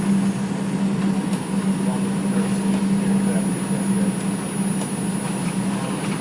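An R142 subway train running along elevated track, heard from inside the car: a steady rumble of wheels on rail over a constant low hum.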